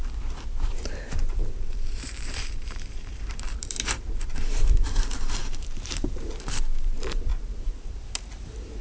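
Lotus cube pie, a square laminated pastry with a crumbly biscuit topping, pulled apart by hand, its crisp crust crackling and tearing in several bursts, loudest about halfway through.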